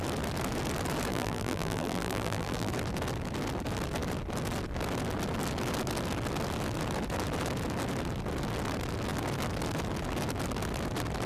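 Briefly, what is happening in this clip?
Steady, loud rush of car road noise and wind, heard from inside the cabin of a car driving on a highway, with wind buffeting the microphone.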